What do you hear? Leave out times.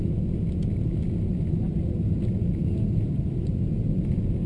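Steady, low cabin rumble inside a Boeing 777-200ER on final approach: engine and airflow noise with the flaps extended, unchanging throughout.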